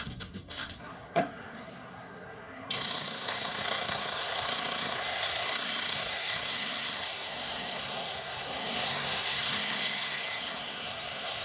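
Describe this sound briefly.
Spokeshave shaving the curved edge of a wooden rocker in quick repeated scraping strokes.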